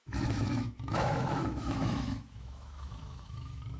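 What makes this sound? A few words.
tiger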